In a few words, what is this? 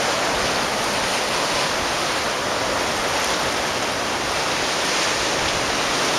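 ocean surf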